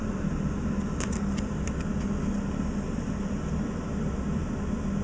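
Steady low mechanical room hum, with a handful of light, sharp clicks starting about a second in as a trading card is handled and turned over.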